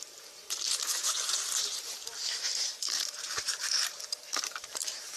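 Close rustling and crinkling handling noise as rope and gear are moved about in grass, with a sharp click about three seconds in and two more near the end.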